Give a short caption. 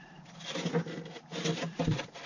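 Handling noise from a plastic washing machine outlet box turned in gloved hands.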